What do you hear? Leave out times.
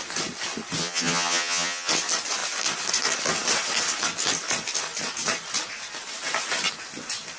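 Footsteps in sandals crunching over dry leaves and twigs on a dirt trail: an irregular crackle.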